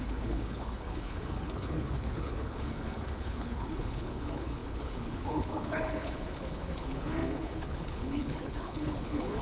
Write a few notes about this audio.
outside the cathedrale notre dame de rouen on a sunday afternoon, passersby and styrofoam ornaments blowing on a christmas tree